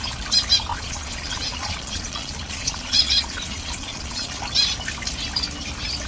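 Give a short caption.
Water from a pondless waterfall trickling and splashing steadily over stacked rocks.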